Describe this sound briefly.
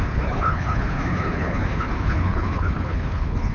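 Busy city street traffic: a steady low rumble of passing cars and buses, with scattered snatches of passers-by's voices.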